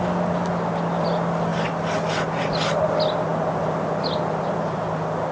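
Hand saw rasping through a small tree trunk at ground level in a short run of quick strokes about one and a half seconds in. Short bird chirps come every second or so over a steady low hum.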